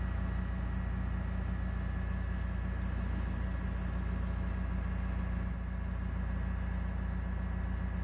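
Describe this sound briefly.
Detroit Diesel 8.2-litre V8 diesel engine of a GMC medium-duty truck idling steadily.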